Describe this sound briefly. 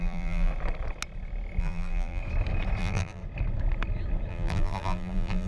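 Wind rushing over a chest-mounted action camera's microphone while a road bicycle rolls along an asphalt road, a steady low rumble with scattered clicks and rattles.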